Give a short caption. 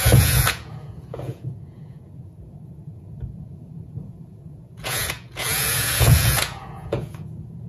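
Cordless drill boring holes through white plastic conduit.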